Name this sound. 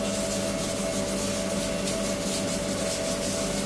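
paintbrush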